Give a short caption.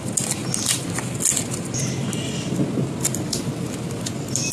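Garlic cloves being peeled by hand with a small knife: irregular, sharp little clicks of the blade and fingernails on the cloves and their dry papery skins.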